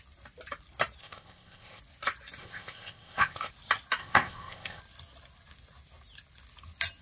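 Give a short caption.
Eating sounds: scattered sharp clicks and smacks of people chewing and pulling apart grilled chicken, with occasional clinks of dishes and cutlery.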